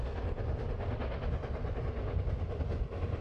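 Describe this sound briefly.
BR Standard Class 9F 2-10-0 steam locomotive working a passenger train as it approaches.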